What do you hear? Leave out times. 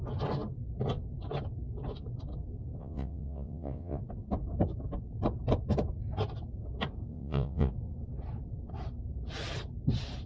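Cardboard jigsaw puzzle pieces being handled on a tabletop: frequent light clicks and taps as pieces are picked up and set down, with a few short scrapes as pieces slide across the surface.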